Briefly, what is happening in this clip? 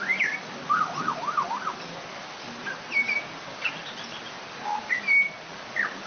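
Pied butcherbird singing: a string of short, clear fluting whistles, some gliding up or down in pitch, scattered all through with brief gaps, over the steady hiss of light rain.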